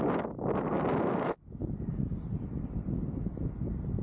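Wind buffeting the microphone, a steady low rumble. It follows a brighter rushing noise that cuts off abruptly about one and a half seconds in.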